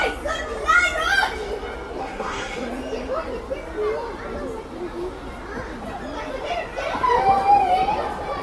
Sounds of the Steiner school. Children are playing, quite far, in the woods.
Court-St.-Étienne, Belgium, 18 September 2015